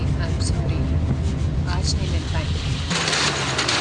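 A car's engine gives a steady low rumble, heard from inside the cabin. About three seconds in, the rumble gives way to a loud hiss as a car comes on over wet ground.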